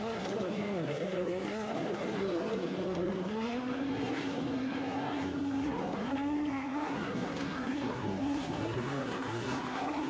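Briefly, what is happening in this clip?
Super Buggy autocross racing buggies' engines running hard, revving up and dropping back again and again as they race through corners on the dirt track, with more than one engine heard at once.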